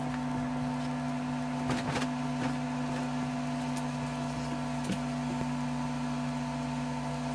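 Window air conditioner running with a steady hum, with a few soft rustles of a bedsheet being shaken out and spread over a mattress.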